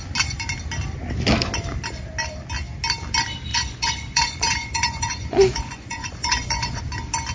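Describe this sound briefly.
Water buffalo grazing close by: irregular tearing and crunching as it crops and chews grass. A faint high ringing tone comes and goes throughout.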